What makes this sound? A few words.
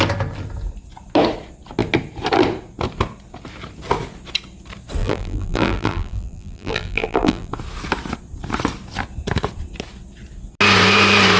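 blender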